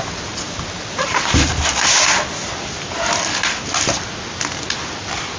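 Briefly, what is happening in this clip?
Pages and cover of a large hardcover photo book being opened and turned by hand.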